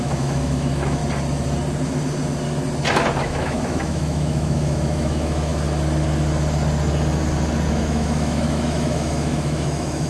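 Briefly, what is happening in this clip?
Kubota 163-5 mini excavator's diesel engine running steadily during a trial operation of its boom and arm.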